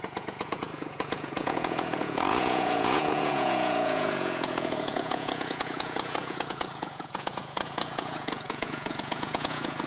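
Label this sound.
snowmobile engine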